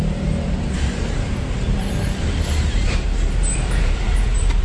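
Road traffic passing close by: a steady motor-vehicle rumble that grows heavier about three and a half seconds in.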